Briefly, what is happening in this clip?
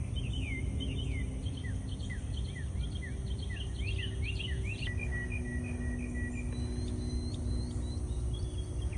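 Outdoor garden ambience.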